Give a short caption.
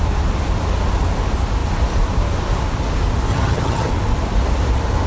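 Crickets chirping in a steady run of short, very high-pitched pulses, over a constant low rumble.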